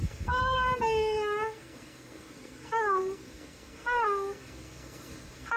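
French bulldog puppy whining: five high, falling whines, the first two long and run together, then three short ones about a second apart, with some low bumps under the first.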